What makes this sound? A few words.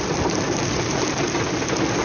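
rain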